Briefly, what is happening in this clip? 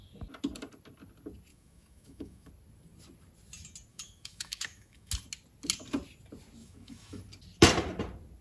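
Scattered small clicks, ticks and rustles of hands working a hand ferrule crimping tool on the ends of PV wires.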